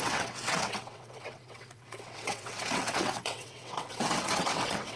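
Scattered clicks, crinkling and rustling of food, paper plates and aluminium foil takeout pans being handled on a table.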